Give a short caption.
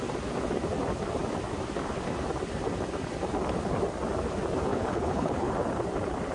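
A Sea Ray 21 motorboat underway at speed: a steady rush of wind on the microphone mixed with the boat's engine and water along the hull.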